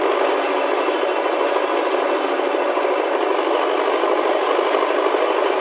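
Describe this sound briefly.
Diesel engines of a JCB 3DX backhoe loader and a Mahindra tractor running steadily while the backhoe loads the tractor's trolley.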